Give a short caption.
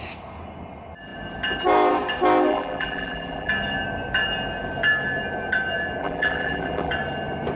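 Diesel locomotive horn sounding short blasts, mostly in pairs.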